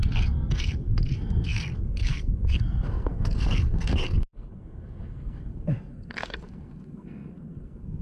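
Hand tool scraping and digging rapidly through gritty sand and shell crust on intertidal rocks while digging out wonderworm bait, about three strokes a second, with wind rumbling on the microphone. About halfway in the sound cuts off abruptly and turns quieter, with only a few scattered scrapes.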